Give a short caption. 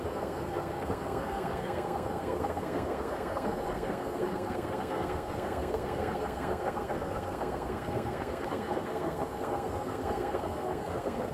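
Electric motor of a Razor 750 W e-bike whining steadily under way, several steady tones over a loud rush of wind and tyre noise.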